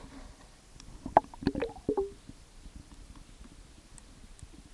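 Water and handling sounds heard through a camera held underwater: a quick cluster of knocks and gurgles about one and a half seconds in, then a low, even wash.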